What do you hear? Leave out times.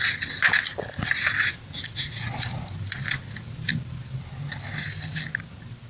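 Glossy catalog pages being flipped and handled by hand: faint, intermittent paper rustles and crinkles with small ticks.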